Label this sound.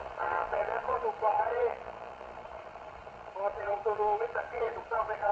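radio voice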